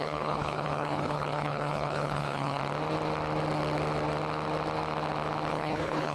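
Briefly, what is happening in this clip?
RC model airplane's motor and propeller running steadily, heard from a camera mounted on the plane.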